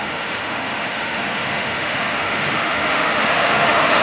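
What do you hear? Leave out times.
A utility cart drives up and passes close by.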